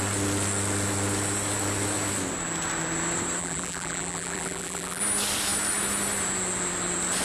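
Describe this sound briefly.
Electric motor and propeller of a Flyzone Switch RC plane heard from an onboard camera: a loud, steady buzz with a high whine.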